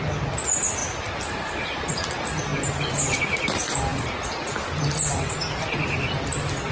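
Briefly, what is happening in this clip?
Small birds chirping all around.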